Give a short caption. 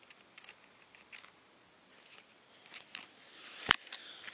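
Hands handling a Nook Tablet and a microSD card: scattered small clicks and light rustles.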